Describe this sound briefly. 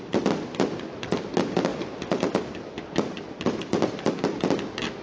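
Fireworks display.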